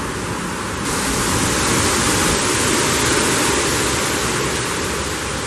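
Wind gusting through trees with dry autumn leaves rustling, a steady hiss that swells about half a second in and holds strong, easing a little near the end.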